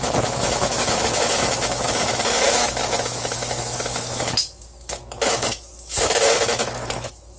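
High-voltage arc drawn from a flyback transformer driven by a ZVS driver at about 30 volts: a loud, rapid crackling buzz. It breaks off and restrikes about three times in the last few seconds.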